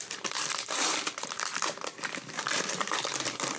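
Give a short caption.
A trading-card pack wrapper being torn open and crinkled. A few sharp crackles come first.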